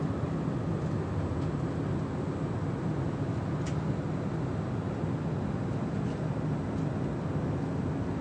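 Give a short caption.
Steady cabin drone of an Embraer E190 jet airliner in flight: engine and airflow noise heard from a seat inside the cabin.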